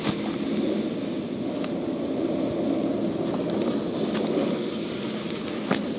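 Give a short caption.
Steady low rumble of a truck's diesel engine idling, with a few sharp clicks from handling the engine parts.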